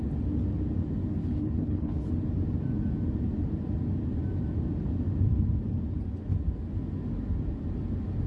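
Steady low rumble of road and engine noise inside the cabin of a moving car, with one brief louder swell about five and a half seconds in.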